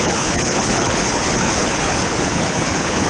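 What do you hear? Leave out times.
Whitewater rapids rushing steadily, a loud even wash of water.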